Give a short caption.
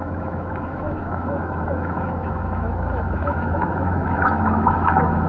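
Water sloshing around hands working among rocks on a shallow rocky bottom.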